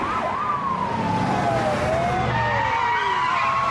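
Police car sirens: a fast yelp in the first second, then several overlapping wails gliding down and up in pitch, over the rumble of car engines.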